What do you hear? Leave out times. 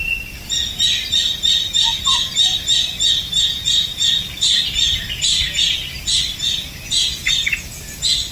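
Outdoor morning ambience of birds calling.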